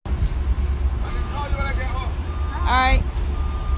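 City transit bus idling at a stop, a steady low engine rumble, with a high steady beep sounding briefly about a second in and again from about three seconds on.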